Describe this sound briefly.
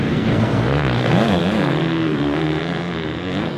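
Several motocross bikes racing, their engines revving hard, the pitch of each rising and falling as riders accelerate, shift and back off. The overlapping engine notes never let up.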